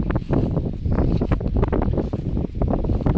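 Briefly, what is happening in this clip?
Wind buffeting the microphone, with irregular rustling and knocking through grass.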